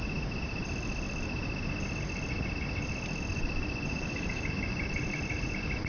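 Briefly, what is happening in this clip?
Night chorus of crickets and other insects.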